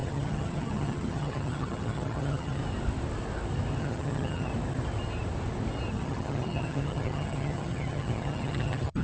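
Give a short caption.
Wetland field ambience: a steady low rumble under a constant thin high-pitched tone.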